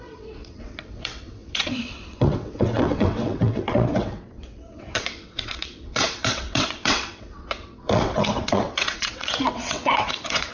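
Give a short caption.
Fingernails picking and peeling at the plastic wrap on a small slime container.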